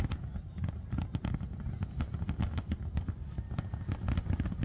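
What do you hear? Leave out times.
Aerial fireworks shells bursting in a dense, rapid barrage.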